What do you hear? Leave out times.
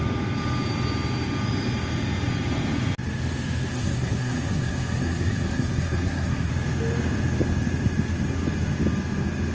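Z2N double-deck electric commuter train running along a station platform.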